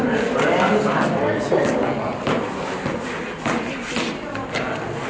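Several people talking indistinctly in a large studio, with scattered footsteps and sneaker scuffs on the floor.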